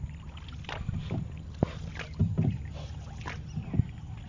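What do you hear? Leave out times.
Small wooden boat being paddled on calm water.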